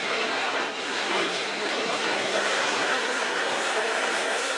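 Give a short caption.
Dirt-track race cars running at speed in a pack, their engines rising and falling in pitch as they go by, over a steady din of engine and exhaust noise.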